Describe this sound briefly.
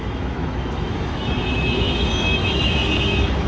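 Street traffic noise: a steady low rumble of engines.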